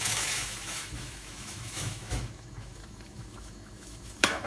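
A plastic bag rustling as chopped kale is shaken out of it into a pan of simmering stew, then the leaves being pushed in with a spatula. One sharp knock of the spatula against the pan comes near the end.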